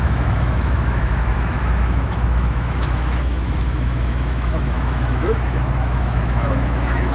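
Steady low rumble of an idling vehicle engine, with faint indistinct voices of people standing around.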